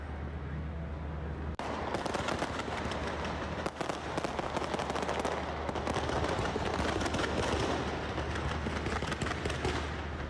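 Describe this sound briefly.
Fireworks display in full swing: dense, continuous bangs and crackling from shells bursting one after another, with no let-up.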